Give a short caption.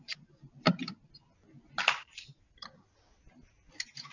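Irregular small clicks and taps from handling paper plate pieces and a small, jam-prone stapler.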